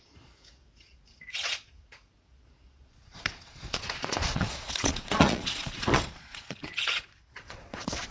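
Rustling and scraping handling noise of a phone held close to its microphone, starting about three seconds in and lasting some four seconds, after a single short scrape about one and a half seconds in.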